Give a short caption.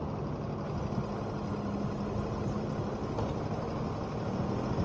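Diesel engine of a large intercity coach running as the bus pulls slowly away, its note rising and falling a few times.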